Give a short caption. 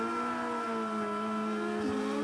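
Two drag-racing engines held at steady high revs, one pitched a little above the other.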